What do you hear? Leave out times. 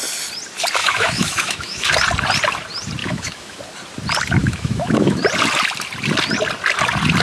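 Water splashing and sloshing in irregular bursts as a large fish is hauled out of a shallow stream on a stick, its body dragging through and slapping the water.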